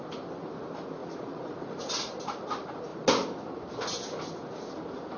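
A few short knocks and rustles over a steady room hiss. The loudest knock comes about three seconds in, with smaller ones around it.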